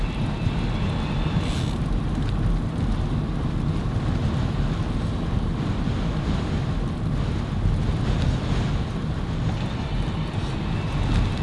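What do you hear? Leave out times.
Steady wind rush and road rumble picked up by a camera on a moving bicycle on a rough chip-seal road.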